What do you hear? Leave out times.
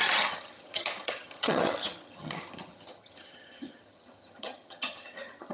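Electric hand mixer running with its beaters in a stainless steel bowl, beating the creamed butter, sugar and egg mixture.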